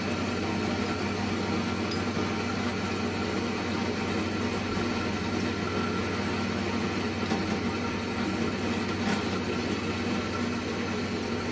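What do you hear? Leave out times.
Drill press running steadily, its motor and spindle turning a chuck on a Morse taper 2 arbor held in with retaining compound, while the cutter works along the edge of an aluminium plate. The spindle is being run to test whether the glued-in taper holds, and it does not come loose.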